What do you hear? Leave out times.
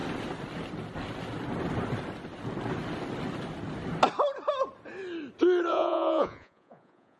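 Masses of hollow plastic ball-pit balls rustling and clattering as a person plunges and digs through the pit.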